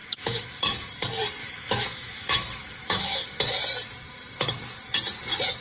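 A metal spoon clinking sharply about ten times, roughly every half second, as paste is scooped from a glass jar into a hot wok. A hiss of sizzling swells between the clinks.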